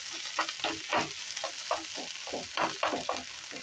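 Wooden spatula stirring and scraping grated boiled potato around a hot nonstick frying pan, with irregular scrapes and knocks against the pan a few times a second over a light sizzle of oil.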